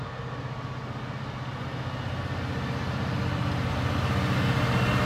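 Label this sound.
freight train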